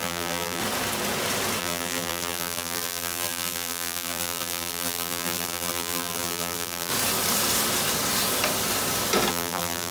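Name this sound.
frying food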